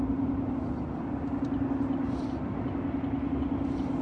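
Steady road and engine noise inside a moving car's cabin, with a constant low hum.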